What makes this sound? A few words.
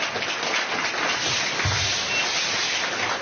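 crowd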